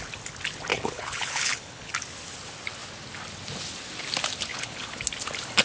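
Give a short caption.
Wading through shallow muddy paddy water: irregular sloshing and trickling of water with rice plants brushed aside.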